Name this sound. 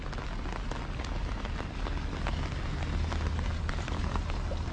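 rain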